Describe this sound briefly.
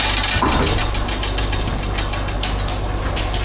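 West Highland White Terrier puppies padding and scrabbling over newspaper.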